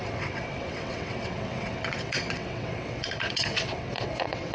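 Light metallic clicks and taps of a hand tool working on the reach truck's drive unit: a couple of clicks about two seconds in, then a quick run of clicks over the last second and a half.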